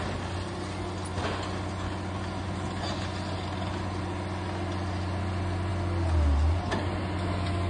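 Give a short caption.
Liebherr R 980 demolition excavator's diesel engine running with a steady, loud drone.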